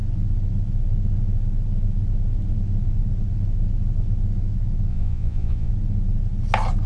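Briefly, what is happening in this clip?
Steady low drone of a ferry's engines and hull vibration heard inside a passenger cabin.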